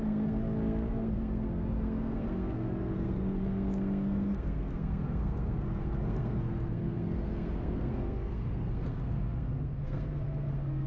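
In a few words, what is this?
car engine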